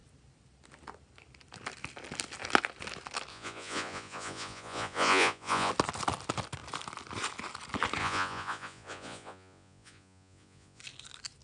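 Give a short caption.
Close-up handling of plastic slime add-in containers and packaging: three short clusters of sharp plastic clicks.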